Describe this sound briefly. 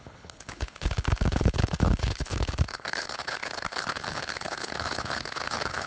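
Ground fountain fireworks spraying sparks and crackling.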